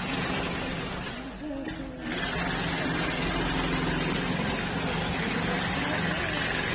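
A small engine running steadily. Its sound drops briefly about one and a half seconds in, then picks up again and holds.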